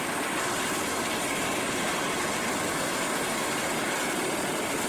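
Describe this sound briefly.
Jet aircraft engines running steadily: a loud, even rush with a thin high whine.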